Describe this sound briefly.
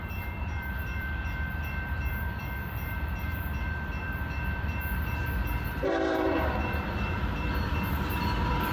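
Approaching diesel freight train led by GE ES44C4 and Dash 9-44CW locomotives, its horn sounding.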